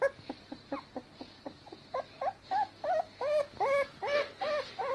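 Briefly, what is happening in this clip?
Young puppy whimpering.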